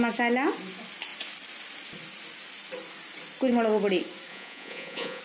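Steady sizzle of chopped onions frying in oil in a metal pan, as spice powder is added. Two short stretches of a voice break in, at the start and a little past halfway.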